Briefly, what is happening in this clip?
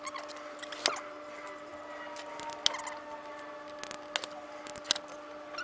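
Irregular sharp clicks and metallic taps from a torque wrench with a 6 mm Allen socket working on the transmission pan bolts as they are tightened in sequence, over a steady low hum.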